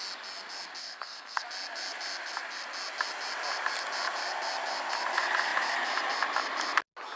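Cicadas chirping in an even pulsing rhythm, about four pulses a second, over a steady hiss. The sound drops out briefly near the end.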